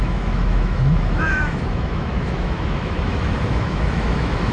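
A stray tabby cat gives one short, faint meow about one and a half seconds in, over a steady low hum of street noise.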